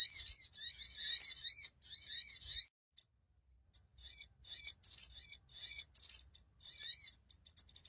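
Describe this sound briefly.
Sunbird (sogok ontong) calling: rapid high chattering twitters in long runs.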